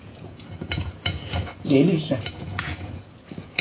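Fork and knife scraping and clicking against a glass plate as noodles and sausage are cut and pushed around, a run of short irregular clicks.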